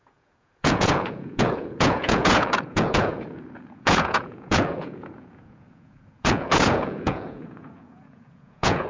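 Shotguns from several guns firing a rapid volley of about fifteen shots in three bursts, with one last shot near the end. Each shot is followed by a fading echo.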